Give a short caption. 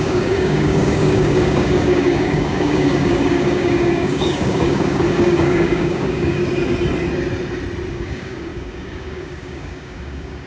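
A train passing through the station.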